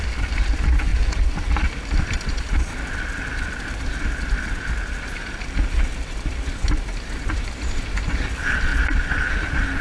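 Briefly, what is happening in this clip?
Mountain bike ridden over a rocky dirt trail: a steady rumble of tyres on loose dirt and gravel, with sharp clicks and rattles from the bike jolting over rocks now and then.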